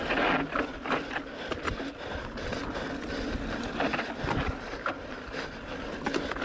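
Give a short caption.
Mountain bike rolling down a rocky dirt singletrack: tyres crunching over dirt and loose stones, with the chain and frame rattling on the bumps.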